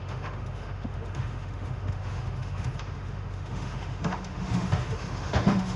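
A compact tractor's diesel engine running steadily while pulling a rear rototiller through the soil. A few louder knocks come near the end.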